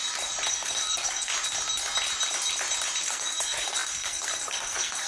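Many hands clapping at once, a dense run of overlapping claps, with a steady high ringing tone running through it.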